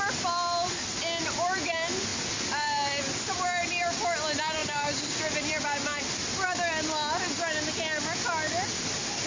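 Waterfall pouring close by, a steady, loud rush of falling water heard from just behind the falling curtain. A woman's voice talks over it throughout.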